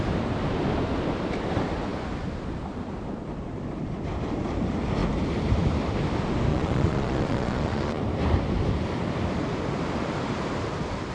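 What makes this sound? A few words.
surf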